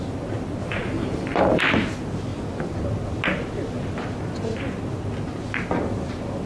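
A billiard shot: the cue tip hits the cue ball, then a sharp, loud click as it strikes another ball a moment later. Two fainter ball clicks follow, about two seconds apart, as the balls carry on around the table.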